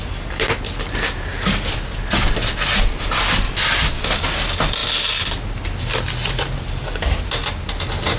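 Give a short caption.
Masking tape being peeled off the rail of a surfboard's tack-free epoxy hot coat and the peeled strip handled: irregular short scratchy rips and crinkles.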